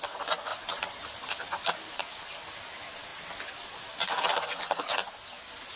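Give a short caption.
Metal ladle clinking and scraping against an aluminium pot of snail and vegetable soup.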